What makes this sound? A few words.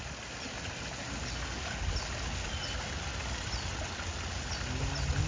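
ambient noise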